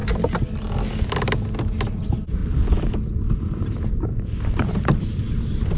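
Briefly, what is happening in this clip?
Fishing kayak on the water: a steady low rumble with scattered clicks, knocks and creaks from the hull and the rod and reel being handled.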